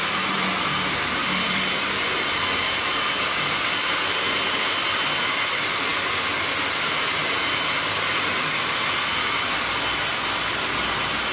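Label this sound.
hair dryer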